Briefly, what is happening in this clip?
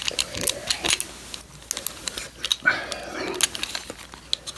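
Steel lock pick clicking and scraping against the pins in the brass plug of a Chateau C970 stainless steel discus padlock as it is worked back and forth under light tension.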